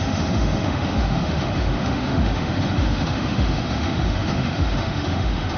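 Combine harvester running close by, its engine and cutting header working as it cuts standing wheat: a loud, steady mechanical din with a regular low throb.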